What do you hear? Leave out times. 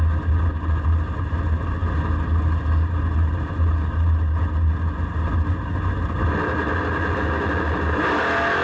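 LSX V8 engine of a drag-race Camaro running at low revs with a steady deep drone, heard inside the stripped cabin as the car rolls slowly.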